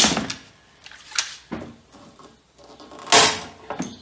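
Hand pop-rivet gun setting blind rivets in an aluminium footplate. There are two loud, sharp snaps of rivet mandrels breaking off, about three seconds apart, with lighter clicks of the tool between them.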